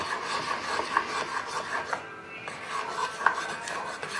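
A spoon stirring and scraping a sticky slime mix of glue and shaving foam around a bowl, with small clicks of the spoon against the bowl and a brief lull about halfway through.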